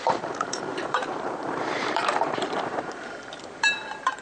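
Metal ladle knocking and clinking against a stainless steel pot and small metal serving dishes as soup is ladled out: a few sharp clicks, then a ringing metallic clink near the end.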